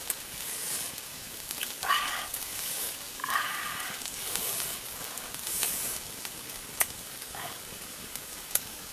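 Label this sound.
sizzling food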